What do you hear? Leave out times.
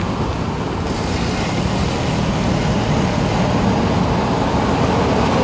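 Road traffic on a campus road.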